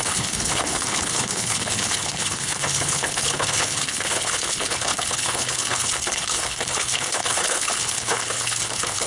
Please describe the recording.
rain in gutter large drops splat
recorded with Sony PCM-D50, Tascam DAP1 DAT with AT835 stereo mic, or Zoom H2